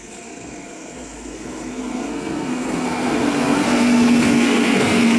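Indian Railways electric locomotive hauling an express train into the station and passing close by: a rushing rumble with a steady hum that grows louder over the first four seconds, then holds as the locomotive goes by.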